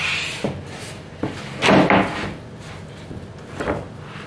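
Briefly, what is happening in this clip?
A large MDF sheet sliding and knocking into place on a CNC router's bed.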